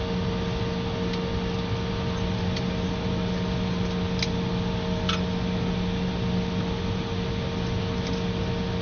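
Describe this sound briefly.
Steady cabin drone of an Embraer 195 airliner on the ground, a constant low hum with a steady mid-pitched tone above it, and a few faint clicks.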